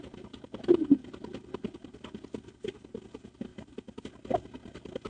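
Water gushing from a tubewell outlet pipe into a pool and splashing over a man ducking under the stream, heard as an irregular patter of splashes with a few louder splashes.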